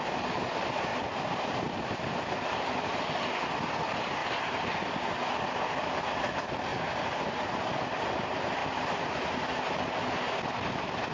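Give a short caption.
ČSD class 498.1 'Albatros' three-cylinder steam locomotive running with its train, a loud steady mix of working engine and wheels on rail.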